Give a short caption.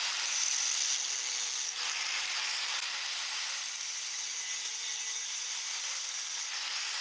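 Angle grinder with a thin cutting disc cutting into a steel motorcycle disc brake rotor.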